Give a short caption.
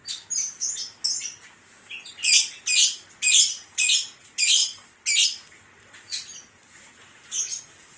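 Caged Oriental magpie-robin (kacer) singing loud, sharp, high notes.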